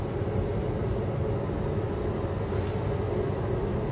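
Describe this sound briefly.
Steady running noise of an Amtrak passenger train heard from inside the coach: an even rumble of the wheels on the rails with a constant hum under it.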